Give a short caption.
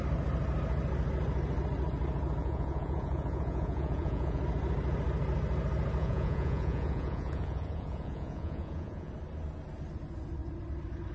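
Volvo FH 500 truck's 13-litre six-cylinder diesel idling steadily.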